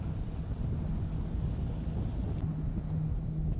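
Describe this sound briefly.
Wind buffeting the microphone on an open sandbar, a loud rough rumble.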